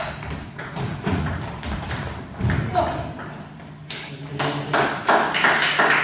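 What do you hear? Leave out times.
Table tennis ball clicking sharply off bats and the table in a quick run of hits during a doubles rally.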